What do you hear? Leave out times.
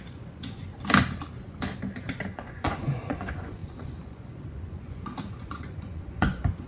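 Irregular light metallic clicks and clinks of hand tools and shock absorber parts being handled during a strip-down, a few of them ringing briefly, with a faint high hiss now and then.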